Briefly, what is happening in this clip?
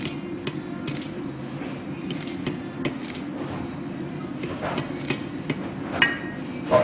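Blacksmith's hammer striking a glowing steel bar on an anvil: irregular blows.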